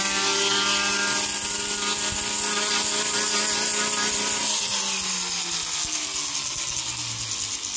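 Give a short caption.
Flex shaft rotary tool whining as it spins a sandpaper disc against a gold ring, with a sanding hiss, to clear super glue off the ring.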